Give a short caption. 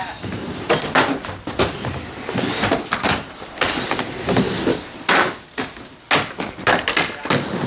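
Skateboard riding a mini ramp: wheels rolling back and forth on the ramp surface, with many sharp clacks of trucks and board hitting the coping and deck.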